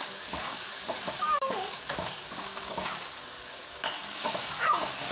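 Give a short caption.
Wooden spatula stirring and scraping noodles in a nonstick frying pan.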